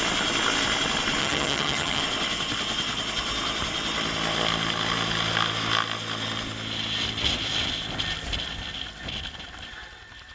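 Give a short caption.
Helicopter lifting off from close by, its turbine and rotor noise loud and steady.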